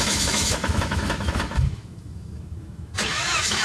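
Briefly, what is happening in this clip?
1998 Volvo V70 T5's turbocharged five-cylinder engine being cranked over by its starter in five attempts with short pauses between them.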